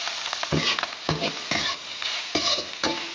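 Food sizzling in hot oil in a wok, with a spatula knocking and scraping against the pan several times.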